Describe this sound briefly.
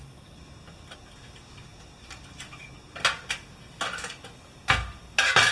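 Small metal tools clinking and clattering against a steel drain pan.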